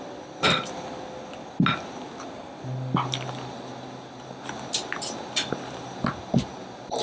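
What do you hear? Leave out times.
Spatula folding whipped cream into a thick, creamy cheesecake filling in a glass bowl: faint soft wet squelches and scattered light clicks of the spatula against the glass.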